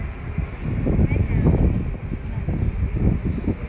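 Wind buffeting a phone microphone outdoors, an uneven low rumble, with faint voices of people nearby in the middle.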